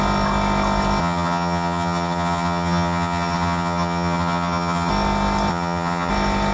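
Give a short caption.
Aquarium pump humming steadily, with a constant tone and water bubbling from the aeration.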